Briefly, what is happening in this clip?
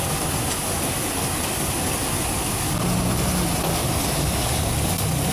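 Steady road traffic noise.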